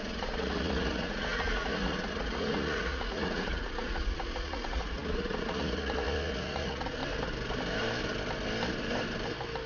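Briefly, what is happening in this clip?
Dirt bike engine revving up and down in short bursts as the bike crawls up a rocky climb, with occasional knocks of the bike against rock.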